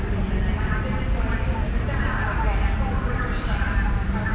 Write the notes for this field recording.
moto three qualifying one ... wellington straight ... dpa 4060s to Zoom H5 ...